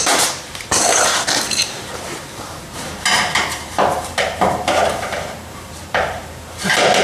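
Irregular metallic clinks and rattles of tools and metal fittings being worked by hand at a pickup's fuel tank filler connection, which is being worked loose, in short uneven clusters with the loudest clatters near the end.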